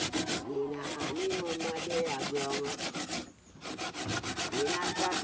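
Coconut being grated by hand on a punched-metal grater: quick, even rasping strokes, broken by three short pauses.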